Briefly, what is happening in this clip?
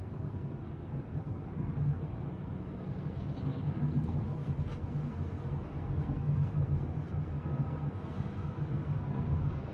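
Steady low drone of road and engine noise inside a Tata Punch's cabin while it cruises along a highway.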